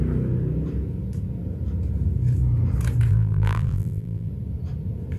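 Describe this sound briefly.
Thick card postcard book and its packaging being handled: stiff card pages bent and turned, rustling and scraping, with scattered sharp snaps and clicks.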